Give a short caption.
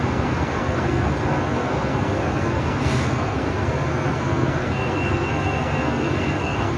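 Bangkok BTS Skytrain car running along the track, heard from inside the car: a steady rumble and rush of wheels and motors.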